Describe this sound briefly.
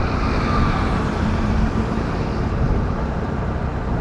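Steady road noise of a motorcycle ride: the bike's engine and wind rushing over the microphone.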